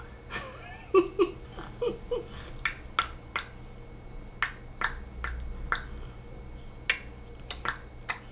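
An adult clicking their tongue: a string of sharp clicks in short irregular runs, most of them from about three seconds in.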